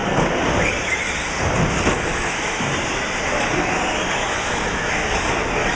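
Several four-wheel-drive electric short-course RC trucks racing: a steady hiss of motors and tyres, with now and then a whine rising and falling as a truck speeds up and slows down.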